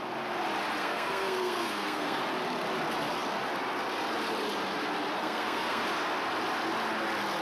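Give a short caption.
Race truck engines at racing speed on an oval track. Several engine notes overlap, rising and falling in pitch as the pack passes and lifts through the turns, over a steady wash of engine and tyre noise.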